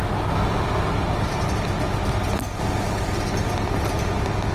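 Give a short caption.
Steady low engine hum and road noise of a double-decker bus driving, heard from inside on the upper deck.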